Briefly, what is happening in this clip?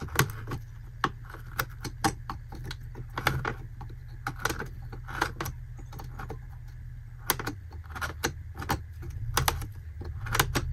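Carving knife cutting into cottonwood bark in short, irregular clicks and scrapes.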